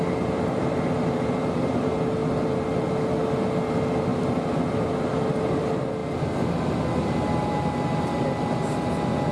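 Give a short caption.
Steady jet engine and airflow noise heard inside an airliner cabin during the climb after takeoff.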